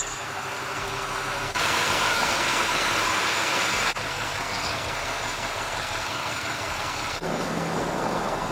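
Duramax 6.6-litre V8 turbo-diesel of a GMC Sierra 3500 Denali dually idling and running. The sound is a string of short clips, changing abruptly about four times.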